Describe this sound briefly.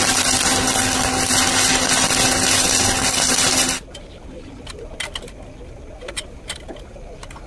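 Stick-welding arc crackling and sputtering as the electrode burns, with a faint steady hum underneath.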